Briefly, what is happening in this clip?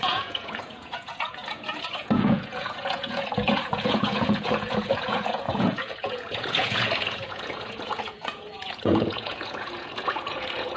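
Kitchen tap running steadily into a basin of water as hands wash tilapia in it, with splashing.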